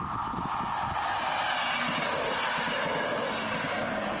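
SNCB MS80 electric multiple unit passing over the level crossing at speed. Its wheels knock over the rail joints in the first second or so. A loud rush of running noise then builds and holds.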